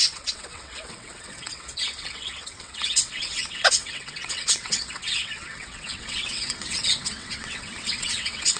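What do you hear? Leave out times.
Indian ringneck parakeets chirping and squawking, with short high chirps scattered throughout.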